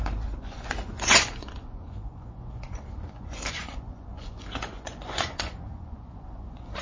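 Small metal hand tools clinking and rustling as they are handled in a vinyl motorcycle tool bag, in a few separate clinks: about a second in, near four seconds, twice around five and a half seconds, and a cluster near the end.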